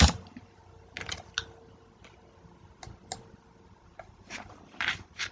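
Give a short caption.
Scattered, irregular clicks and taps from a computer mouse and keyboard, about ten in all.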